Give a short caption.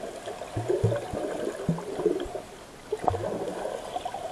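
Muffled underwater pool sound picked up by an action camera held below the surface: water sloshing and gurgling around the camera as a swimmer strokes past.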